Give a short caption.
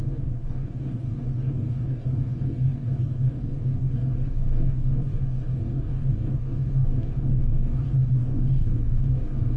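Steady low rumble of a car's engine and tyres at motorway speed, heard from inside the cabin.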